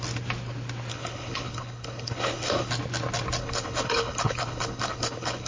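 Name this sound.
ratcheting wrench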